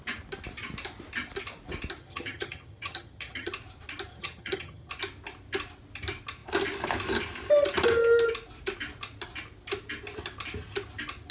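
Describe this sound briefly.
Clock ticking: a fast, steady run of small mechanical clicks.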